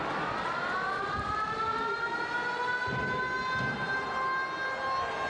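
Koshien Stadium's game-start siren winding up: its pitch rises over about two seconds, then holds a steady wail. It marks the start of play.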